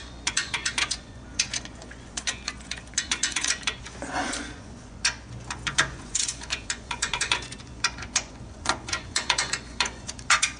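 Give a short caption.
Torque wrench ratcheting and clicking as it tightens the transmission pan bolts to about 110 inch-pounds in turn, with clusters of sharp metallic clicks from the ratchet and socket.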